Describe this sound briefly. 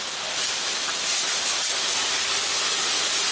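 Steady high outdoor hiss with a few light clicks and taps from a backpack being handled on stony ground.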